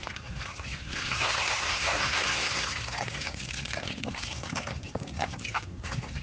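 Shallow muddy water splashing and trickling as it is scooped with a plastic mesh basket, with a longer pouring rush of water between about one and three seconds in.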